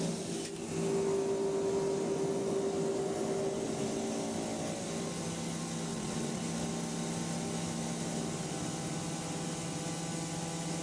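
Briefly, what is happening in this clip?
Milling machine spindle running and its cutter machining the workpiece: a steady mechanical whine of several held tones over continuous cutting hiss.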